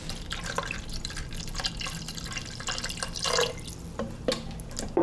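A cup of water poured from a glass measuring cup into the thickened stew base in an electric pressure cooker, then stirred in with a wooden spoon, the liquid splashing and sloshing. A brief louder thump comes near the end.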